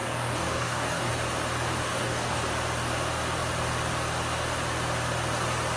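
Steady hum and hiss of a running desktop computer's cooling fan, with a low even hum underneath.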